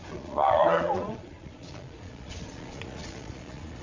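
A dog gives one short bark about half a second in, followed by low background noise.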